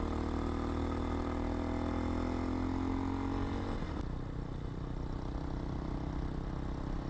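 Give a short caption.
Single-cylinder engine of a 2023 RPS Hawk-X 250 dual-sport motorcycle running under way with wind noise.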